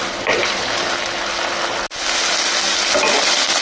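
Onion-tomato masala sizzling in a non-stick wok as a spatula stirs it, with one sharp knock of the spatula about half a second in. The sizzle breaks off for an instant just past halfway, then comes back brighter.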